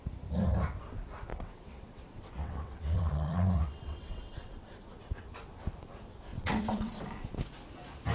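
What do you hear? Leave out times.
Dogs growling in short, irregular bursts.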